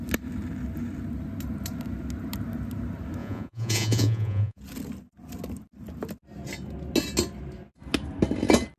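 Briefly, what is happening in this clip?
Wood fire burning and crackling in a metal stove.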